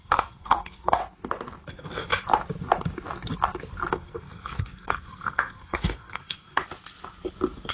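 Close-miked chewing of a mouthful of white chalk: an irregular run of sharp, crisp crunches, several a second, loudest at the start and slowly thinning as the pieces break down.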